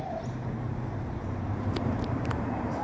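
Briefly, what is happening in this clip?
A dove cooing.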